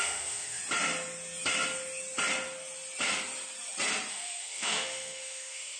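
A run of seven sharp, evenly spaced knocks, about one every three-quarters of a second, each ringing briefly.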